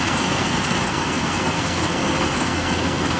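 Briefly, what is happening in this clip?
Kubota DC-105X crawler combine harvester running steadily as it cuts rice, its diesel engine and threshing machinery giving an unbroken drone.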